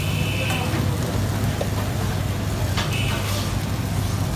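Busy street ambience: a steady low traffic rumble under a constant hiss, with a short high tone sounding twice and a few sharp clatters.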